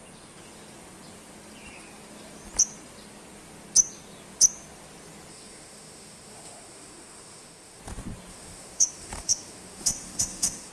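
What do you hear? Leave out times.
Male olive-backed sunbird singing in a cage.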